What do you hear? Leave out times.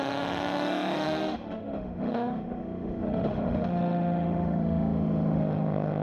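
Loud exhaust of a 2013 Ford Mustang 5.0 V8 through a Corsa exhaust with off-road pipes, heard at the tailpipes under hard acceleration.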